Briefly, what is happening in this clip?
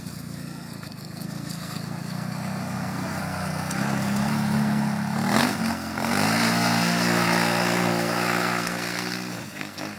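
Can-Am Outlander MAX 1000 ATV's V-twin engine running under throttle as the quad approaches and climbs past, growing louder.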